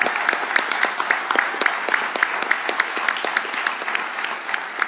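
Audience applauding, a dense patter of many hands with some louder single claps standing out.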